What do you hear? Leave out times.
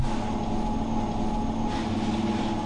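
Steady mechanical hum inside a small elevator car.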